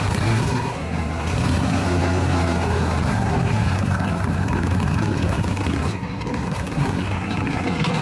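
Powertrac Euro 50 tractor's diesel engine working under load as it tows a trolley up a dirt bank onto the road, its low, steady note easing off about two-thirds of the way through.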